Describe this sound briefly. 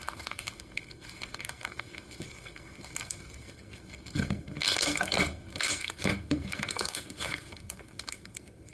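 Jelly slime with jelly cubes in it being stretched, folded and pressed by hand, giving clusters of sticky clicks and pops.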